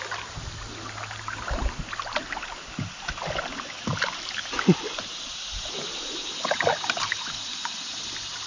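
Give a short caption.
River water running and lapping around a kayak, with many short splashes and small knocks scattered throughout.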